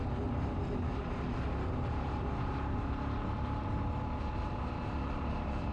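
Motorcycle riding at a steady speed: wind rushing over the helmet-mounted microphone, with the engine running underneath.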